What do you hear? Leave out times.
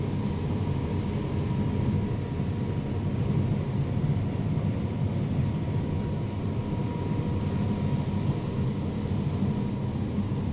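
Combine harvester running steadily while harvesting corn: a constant low machinery drone with a thin steady whine above it.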